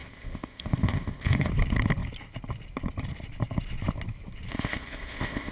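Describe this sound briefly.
Mountain bike ridden fast over a dirt-jump trail, heard from a chest-mounted camera: the rumble of tyres on dirt and rushing air, with bursts of rattling and knocks from the bike over the jumps several times.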